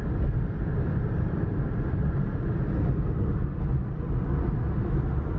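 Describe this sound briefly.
Road and wind noise inside a moving car's cabin at highway speed, a steady low rumble.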